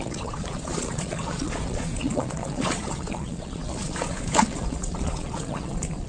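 Pond water trickling and splashing lightly at a muddy bank, with scattered small clicks and one sharp knock about four seconds in.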